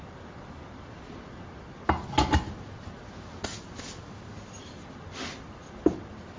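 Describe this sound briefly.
Scrap aluminium pieces being dropped one by one into a small metal crucible, giving short metallic clinks and clunks.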